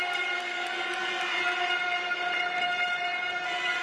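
A single steady pitched tone with many overtones, held unbroken and loud.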